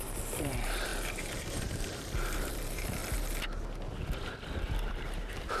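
Wind buffeting the microphone on an open boat, a steady low rumble under a faint rushing haze.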